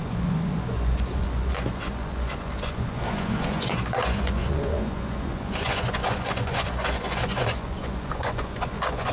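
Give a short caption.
Small plastic clicks and rustling as hands handle RC wiring: red and black leads with plastic plug connectors being fitted together and plugged into a radio receiver.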